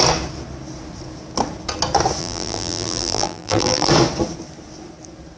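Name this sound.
fabric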